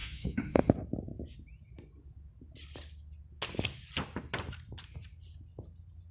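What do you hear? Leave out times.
Paper instruction leaflet being unfolded and handled.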